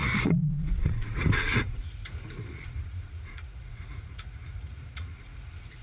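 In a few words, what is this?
boat engine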